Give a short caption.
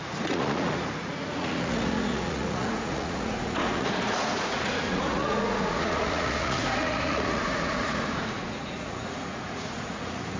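Timber-framed plywood box knocking and creaking under strain: several sharp knocks spread out, with two longer drawn-out creaks and a low steady rumble.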